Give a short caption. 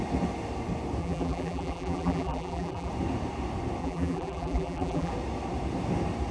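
A JR East E233-7000 series electric train running at speed: a steady rumble of wheels on rail with a faint steady hum.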